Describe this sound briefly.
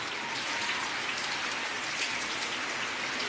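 Steady rain: an even hiss dotted with many sharp individual drop hits.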